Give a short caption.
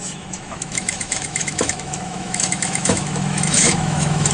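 Electric sewing machine stitching through a heavily embroidered blouse panel, its motor humming and the needle mechanism clicking in stretches that stop and start.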